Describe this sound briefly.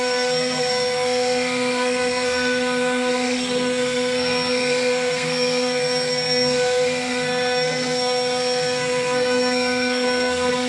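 CNC router spindle running at a constant speed with a steady whine made of several held tones, its bit cutting a relief pattern into a wooden panel, with the hiss of the cut wood beneath.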